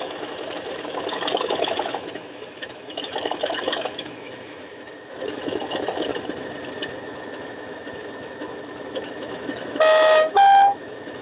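Accurascale Class 37 model's ESU LokSound 5 decoder playing its English Electric diesel engine sound through the model's small speaker, the engine note rising and falling as it works under drive hold while the model stands still. Near the end, a two-tone horn sounds, a short lower note and then a higher one.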